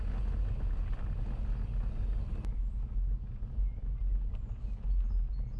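Heavy low rumble of wind buffeting the microphone while riding a bicycle, with a single sharp click a little after two seconds in.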